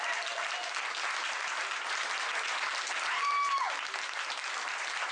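Audience applauding, a dense patter of many hands clapping, with one person's brief high whoop about three and a half seconds in that drops off at its end.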